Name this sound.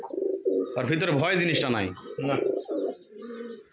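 pigeon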